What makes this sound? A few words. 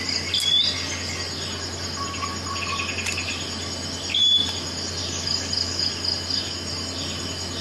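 animal calls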